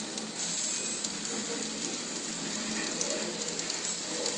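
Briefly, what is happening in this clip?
N scale model freight train rolling along its track: a steady rattling hiss of the cars' wheels on the rails.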